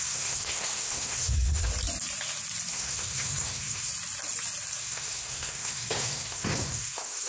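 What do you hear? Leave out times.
Chopped onions sizzling in hot oil in a non-stick kadai, a steady high frying hiss.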